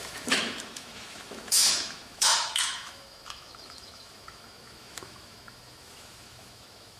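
Aluminium drink can opened by its pull tab: a short hiss of escaping fizz and sharp metallic clicks, about one and a half to two and a half seconds in.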